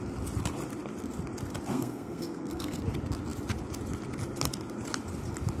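Paper leaflet rustling and crackling as it is handled and leafed through by hand, with many short, sharp crackles and a couple of louder ones about four and a half seconds in.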